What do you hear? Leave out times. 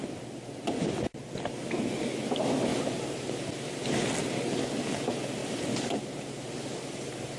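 Elephants feeding in the bush: rustling vegetation with scattered sharp cracks of branches snapping.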